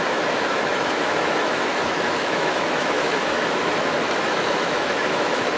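Steady background hiss with a few faint soft clicks and rustles from small puppies mouthing and nosing plush toys on a cushion.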